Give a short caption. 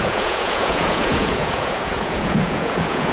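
Fast, high river water rushing and splashing through small rapids around a canoe, with wind buffeting the microphone.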